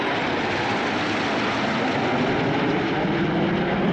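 Aircraft engine noise passing overhead, a loud steady rush.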